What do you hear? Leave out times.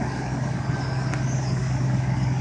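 Diesel engine of a road milling machine running steadily as the machine creeps on its tracks onto a lowboy trailer.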